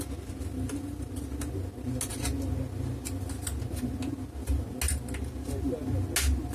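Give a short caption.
Plastic snap-fit clips of an HP Pavilion 15 laptop's bottom case clicking and snapping loose as a thin knife pries along the seam. Many small clicks, with four louder snaps spread through, over a steady low hum.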